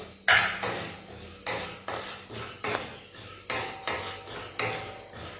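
Wooden spatula stirring spices in a stainless steel kadai, knocking against the pan about two or three times a second.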